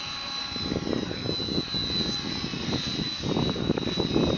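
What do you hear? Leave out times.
ATOM 7HV electric RC helicopter with a brushless outrunner motor, in flight, giving a steady high-pitched whine.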